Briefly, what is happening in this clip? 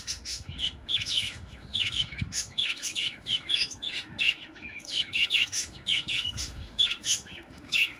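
Budgerigars chirping in short, high, rapid chirps.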